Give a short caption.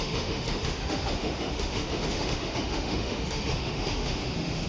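Odakyu Line electric commuter trains passing close by, their wheels running on the rails in a steady, loud rush of noise.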